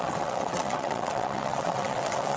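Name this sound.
truck engine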